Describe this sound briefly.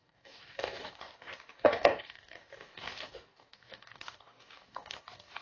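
Flour bag crinkling and rustling as a measuring cup is dug into it to scoop out cake flour.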